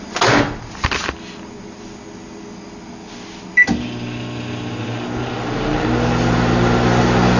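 Sylvania microwave oven: the door shuts with a knock about half a second in, a keypad beep comes just before four seconds, and then the oven starts running with a steady hum. Around six seconds in the hum grows deeper and louder.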